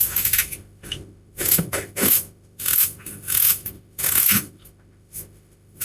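Small kitchen knife slicing through raw peeled potatoes held in the hand, crisp cutting strokes: a quick run of them at the start, then single cuts about every two-thirds of a second, fading to a couple of faint ones near the end.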